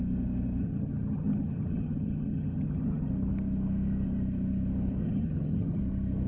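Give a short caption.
ATV engine running steadily under way.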